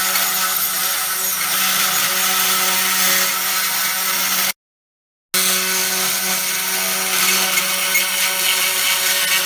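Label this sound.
CNC router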